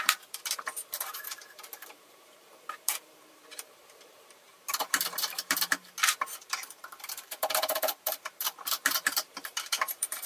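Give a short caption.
Dense, irregular clicking and ticking as a steel strip is bent in a homemade press brake, its hydraulic bottle jack pumped by hand.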